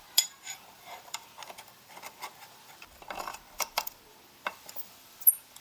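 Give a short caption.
Light metallic clinks and taps as a thin aluminium profile and a small metal block are handled against a cast-iron drill press vise.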